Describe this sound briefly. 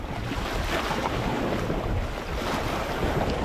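Small waves washing over a rocky shore.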